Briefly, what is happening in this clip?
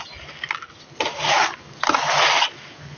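Hands digging into and pressing dry sand.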